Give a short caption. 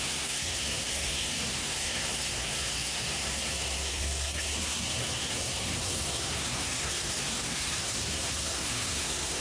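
Steady rushing of water from a stone waterfall cascading over rock ledges into a pond.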